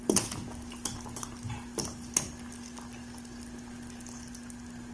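Carrot slices dropped into a pan of boiling chicken-feet broth: several sharp splashes in the first two and a half seconds, then the broth bubbling steadily, with a low steady hum underneath.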